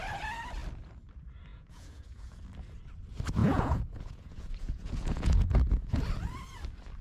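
Nylon tent fabric rustling and being handled as a truck-bed tent's privacy curtain is untied and let down, with a few short sweeping sounds and heavy low bumps in the middle from handling.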